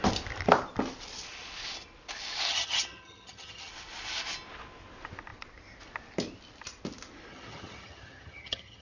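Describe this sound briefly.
Rubbing, scraping and irregular knocks of a wheel rim being handled and turned on a home-made wall-mounted manual tire changer.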